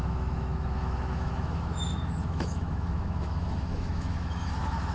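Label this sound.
bulldozer engine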